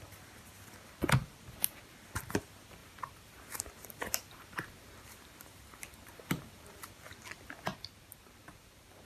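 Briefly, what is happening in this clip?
A deck of playing cards being handled: an irregular string of soft clicks and snaps as the cards are picked up, shifted and squared in the hands and laid out on a cloth-covered table.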